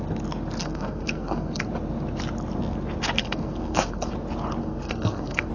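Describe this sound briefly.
A person eating fried tilapia and rice by hand: chewing and crunching, with many scattered sharp clicks and crackles as fingers pick at the fried fish.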